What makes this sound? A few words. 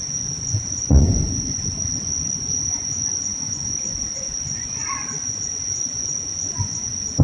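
fireworks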